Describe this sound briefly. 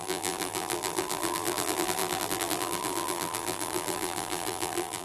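CNY portable embroidery machine stitching a design at speed, a fast, even run of needle strokes, freshly fitted with a new motor and power supply and running smoothly.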